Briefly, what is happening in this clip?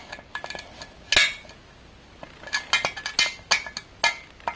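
Small metal parts clinking and rattling as they are handled on a workbench.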